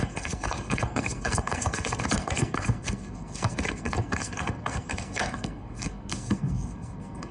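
Tarot cards being shuffled and handled: a dense run of quick card flicks and taps, thinning out after about five seconds.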